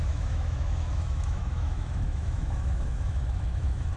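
Wind buffeting the microphone of a camera on a moving bike: a loud, steady, low rumble.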